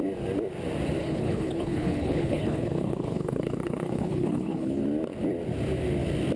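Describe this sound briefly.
Onboard sound of a 2003 Honda CR250R's single-cylinder two-stroke engine being ridden hard on a dirt track. It revs up and falls off again and again, the pitch rising and falling through corners and over jumps.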